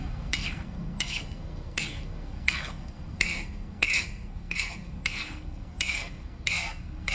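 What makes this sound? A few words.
spoon in wok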